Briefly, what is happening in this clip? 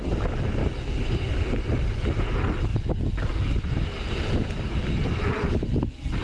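Mountain bike riding down a dirt trail: a loud, steady rumble and rattle of tyres, chain and frame over rough ground.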